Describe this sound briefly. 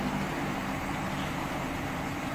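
Class 465/9 Networker electric train's GEC Alsthom GTO-VVVF traction motors humming steadily under the wheel and track rumble, heard inside the carriage while the train runs between stations.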